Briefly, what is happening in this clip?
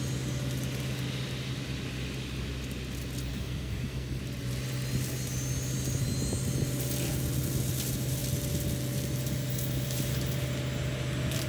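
Sany SY50U mini excavator's engine running steadily under load while its Mongo flail mulcher shreds brush and wood, with several sharp cracking, crunching bursts.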